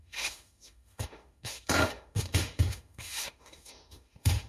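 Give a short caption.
Chef's knife chopping onion on a plastic cutting board, with knocks and short scrapes of the blade on the board.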